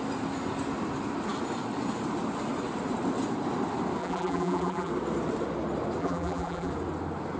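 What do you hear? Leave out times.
Heavy diesel trucks passing on a toll road: a steady engine drone with tyre and road noise that swells and eases slightly as the trucks go by.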